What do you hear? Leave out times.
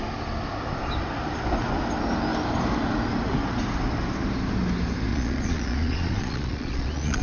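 Outdoor ambience with small birds chirping and a motor vehicle's engine running.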